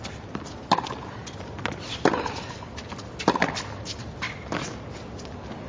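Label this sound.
tennis racket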